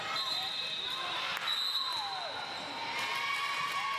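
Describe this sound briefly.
Sports-hall ambience during a volleyball rally: voices of players and spectators carry on throughout, with the volleyball being struck and a few sharp knocks ringing in the big room. Several short, high, whistle-like tones sound through it.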